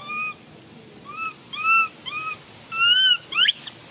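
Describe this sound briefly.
Baby long-tailed macaque crying.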